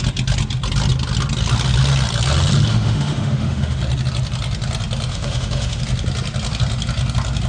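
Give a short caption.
Ford Model T hot rod's engine approaching.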